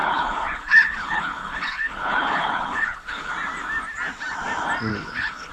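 A flock of snow geese calling: many short, high honks overlapping in a continuous chorus.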